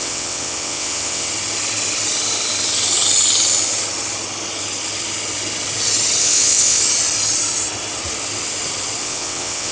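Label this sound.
belt grinder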